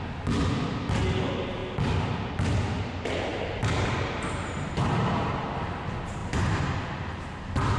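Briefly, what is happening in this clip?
A volleyball being struck by hands and rebounding off the walls and floor of an enclosed racquetball court during a wallyball rally. About a dozen sharp smacks come at an uneven pace, each with a ringing echo from the bare walls.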